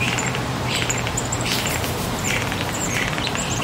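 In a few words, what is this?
songbird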